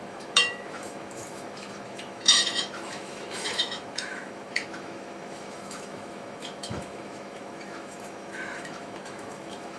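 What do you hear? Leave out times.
Two people eating watermelon slices over ceramic plates.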